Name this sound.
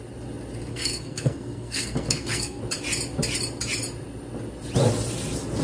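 vegetable peeler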